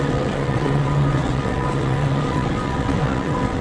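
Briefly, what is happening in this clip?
Steady electric hum and whine of a Trenitalia electric train standing at the platform, its onboard equipment running, with several steady tones over a low drone.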